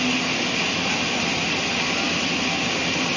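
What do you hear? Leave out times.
Horizontal band sawmill running, its blade cutting lengthwise through a log on the trolley carriage with a steady mechanical noise.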